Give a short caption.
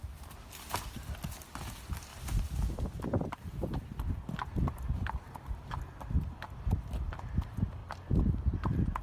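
A horse's hoofbeats.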